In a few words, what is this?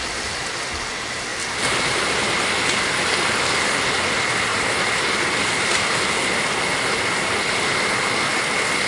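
stream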